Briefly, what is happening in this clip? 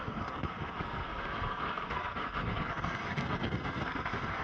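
Steady road and wind noise of a car driving, heard from inside it, with wind on the microphone.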